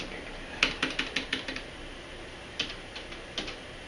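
Keys clicking on an ultrasound machine's console keyboard as an on-screen label is typed: irregular light clicks, with a quick run of several about a second in, then scattered single clicks.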